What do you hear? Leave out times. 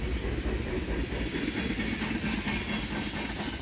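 Freight train of oil tank cars rolling past on the main line.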